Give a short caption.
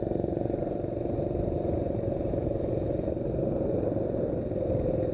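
Mini bike's small engine running steadily under way at a constant speed.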